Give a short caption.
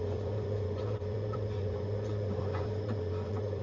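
Embroidery needle and thread passing through taut fabric: faint soft rubs and light ticks over a steady low hum.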